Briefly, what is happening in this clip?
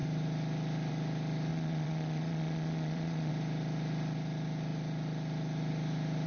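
Onan twin-cylinder engine of an engine-driven welder running steadily.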